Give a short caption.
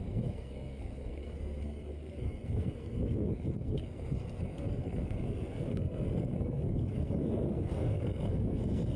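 Wind buffeting the microphone of a body-mounted camera as the wearer skis downhill, an uneven low rumble that surges and dips.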